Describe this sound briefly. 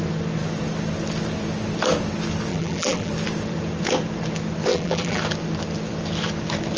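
Thick clay-mixed slime being kneaded and stretched by hand, giving sharp sticky pops and crackles.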